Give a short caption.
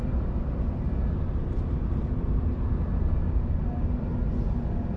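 Scania R500 truck heard from inside the cab at cruising speed on a motorway: steady engine drone with road and tyre rumble.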